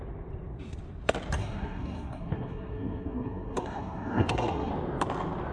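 Four or so sharp knocks spread over a few seconds, the first, about a second in, the loudest, over a steady low rumble of room noise.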